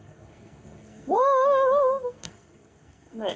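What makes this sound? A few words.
voice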